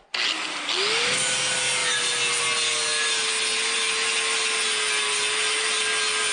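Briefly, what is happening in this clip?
Corded angle grinder spinning up with a rising whine.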